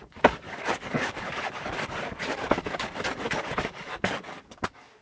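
Metal hand plane being pushed across a red oak tabletop to flatten it: repeated scraping, hissing strokes as it takes shavings, with several sharp knocks between them. The sound drops out abruptly near the end.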